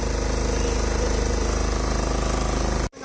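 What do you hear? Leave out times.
Small fishing boat's engine running steadily with a low drone.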